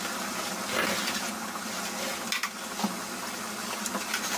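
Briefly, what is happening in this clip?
A wooden spoon stirring sliced raw tomatoes in a large aluminium stockpot, with several sharp knocks of the spoon against the pot's side, over a steady background hum.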